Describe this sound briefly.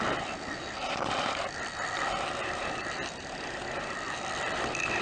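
Handling of an ice-fishing spinning rod and reel over low background noise, with a few sharp clicks and knocks.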